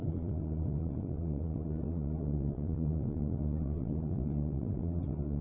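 Airliner cabin noise in flight: a steady, deep rush of engine and airflow noise that does not change.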